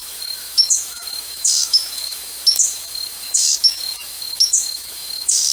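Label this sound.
hummingbird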